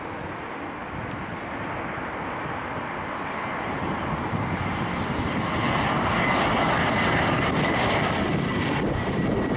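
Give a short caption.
Airbus A320 airliner's twin jet engines on final approach to land.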